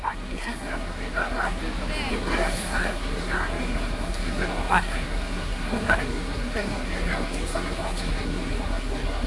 Zuoying, Kaohsiung - Waiting for the train passengers
Outside the high-speed rail station, Sony PCM D50 + Soundman OKM II